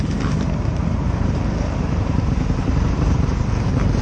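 Dirt bike engine running steadily at low revs as the bike rolls slowly along.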